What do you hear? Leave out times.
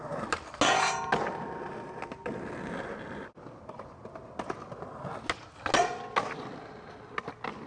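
Skateboard wheels rolling on concrete, broken by sharp cracks of the board's tail popping and landing, over several separate tricks.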